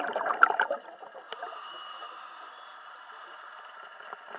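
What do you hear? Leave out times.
Scuba diver breathing underwater through a regulator.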